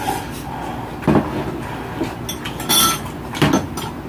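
Metal eating utensils and ceramic bowls clinking and knocking during a noodle meal: a few short knocks about a second in, a bright ringing clink around three seconds, and another knock just after.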